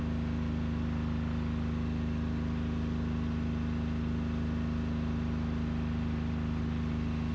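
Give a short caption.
Powerzone PDG 8700SS silent-type diesel generator running steadily at constant speed.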